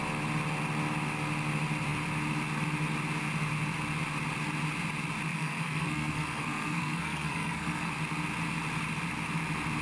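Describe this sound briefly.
Small biplane's piston engine and propeller running at takeoff power during the takeoff roll and climb, a steady, loud drone mixed with rushing wind on an exposed microphone.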